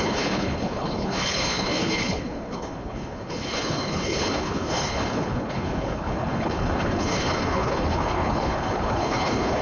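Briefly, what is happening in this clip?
Vintage New York City subway train of R12, R15 and R33 cars pulling into a station over a steady rumble of wheels on rail, its wheels squealing in about five high bursts as it rounds the curve.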